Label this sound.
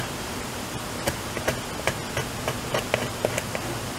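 hobby knife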